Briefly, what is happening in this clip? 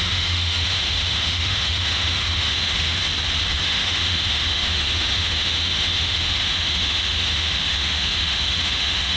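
Car at speed on a race track, heard from a camera on its hood: a steady, unbroken rush of engine, tyre and wind noise with a strong low rumble.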